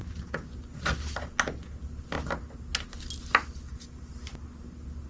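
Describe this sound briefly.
Small clicks, ticks and scrapes of a pointed tool and a plastic zip tie working on a small steel ball bearing, prying at its shield and scooping grease from among the balls, over a low steady hum.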